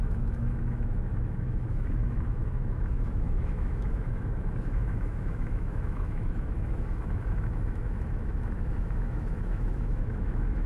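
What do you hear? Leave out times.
Car driving at a steady cruising speed on the highway: a constant low rumble of tyres and engine, heard from inside the car.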